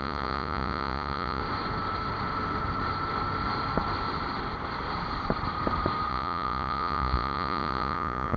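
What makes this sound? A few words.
vehicle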